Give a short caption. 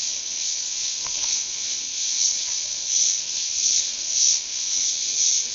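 Dusk insect chorus from tropical forest.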